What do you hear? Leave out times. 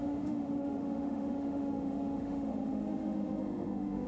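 Beta 250RR two-stroke enduro dirt bike engine running under varying throttle, revs rising and falling.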